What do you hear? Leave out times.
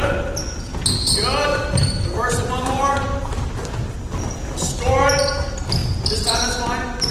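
Basketball bouncing and being passed on a hardwood gym floor, with short high sneaker squeaks as players cut, and indistinct voices echoing in the gym.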